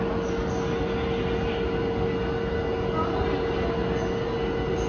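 Steady hum of a JR East 651 series electric train standing idle at a station platform, with a constant droning tone over even background noise.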